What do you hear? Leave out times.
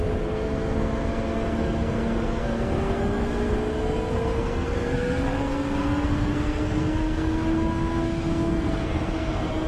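A motorcycle engine running at road speed under heavy wind rush.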